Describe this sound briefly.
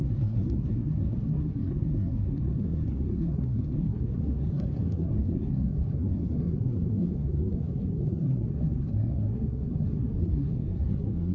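Cabin noise of an Airbus A330-200 at takeoff thrust, heard from a window seat behind the wing: a steady low rumble of the engines through the takeoff roll and lift-off.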